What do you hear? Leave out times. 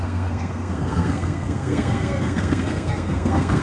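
A Metra diesel commuter train of bilevel cars passing across the water: a steady low engine rumble.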